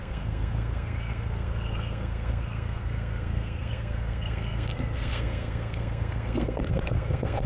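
Steady low outdoor hum with faint bird chirps, then near the end a quick run of knocks and clicks as a handheld camera is handled and moved.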